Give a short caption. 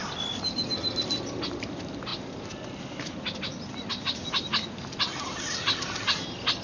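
Hooked carp splashing at the surface close to the bank while being landed.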